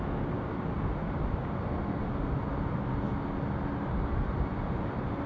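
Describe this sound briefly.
A USAF VC-32A (Boeing 757) taxiing on its twin Pratt & Whitney PW2040 turbofans, a steady jet rumble and hiss.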